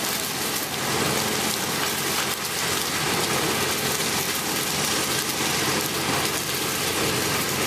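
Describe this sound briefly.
Case sugarcane harvester working in the field: its engine and elevator run steadily while chopped cane billets are discharged into a trailer beside it, a loud, dense, continuous noise.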